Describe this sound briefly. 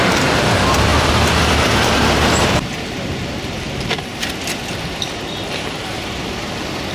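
Busy city road traffic, with vehicles driving past and an engine note shifting in pitch.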